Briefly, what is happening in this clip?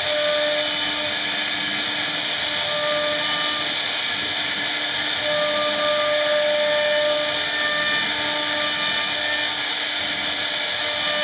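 CNC router spindle carving a relief into a solid wood door panel: a loud, steady high whir and hiss from the spinning bit cutting wood.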